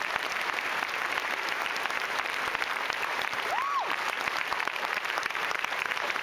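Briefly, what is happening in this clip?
A large crowd applauding steadily after being told to give themselves a hand.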